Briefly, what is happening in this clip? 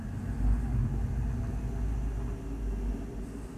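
Small aerial cable car running into its upper station.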